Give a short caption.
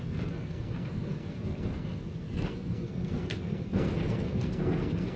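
Heritage streetcar heard from on board, running along its track: motor hum and wheel noise with clicks and rattles.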